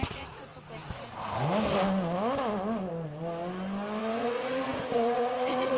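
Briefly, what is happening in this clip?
Rally car engines revving hard as cars come through a hairpin. The pitch climbs in steps with each upshift, drops back and climbs again several times.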